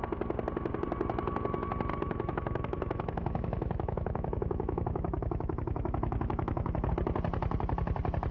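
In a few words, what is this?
machine gun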